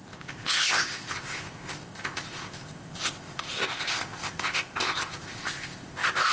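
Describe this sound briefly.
Hands handling white card packaging: a card sleeve is slid open and a wax seal stamp taken out and set down, giving scattered crisp paper rustles and scrapes with a few light taps.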